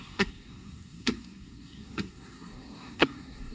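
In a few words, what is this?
knock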